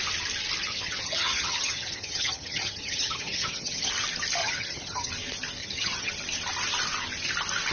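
Shower water running and splashing steadily over a wet cat's fur and down into a bathtub.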